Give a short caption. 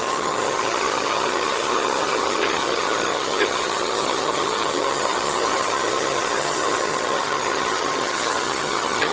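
Steady, even rushing noise, like a fan or blower running.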